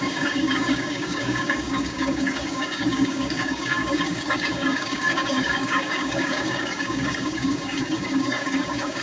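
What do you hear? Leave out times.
Commercial toilet's chrome flushometer valve running on, water streaming steadily into the bowl without shutting off: a long, never-ending flush. A steady rush of water with faint steady tones in it.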